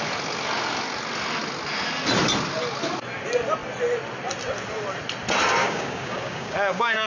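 Outdoor roadside traffic noise, a steady haze with two short louder bursts about two and a half and five and a half seconds in, and voices starting near the end.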